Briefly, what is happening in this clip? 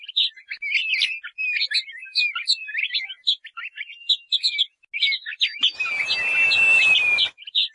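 Crested partridge (roul-roul) whistling.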